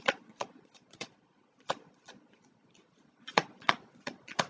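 A tarot deck handled and shuffled by hand: a scattering of quiet, irregular card taps and snaps, sparser in the middle.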